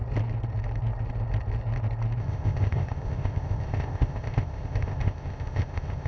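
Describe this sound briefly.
Steady low rumble of wind and road vibration picked up by a handlebar-mounted GoPro as a bicycle rolls over brick pavers, with frequent small rattles and knocks from the bumps.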